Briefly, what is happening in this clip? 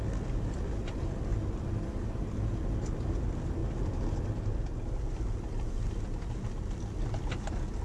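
Road noise inside a vehicle driving on a gravel road.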